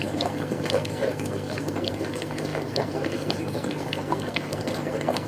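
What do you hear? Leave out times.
Aquarium water trickling and dripping over a steady low hum, with small irregular ticks throughout.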